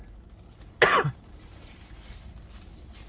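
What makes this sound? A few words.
cough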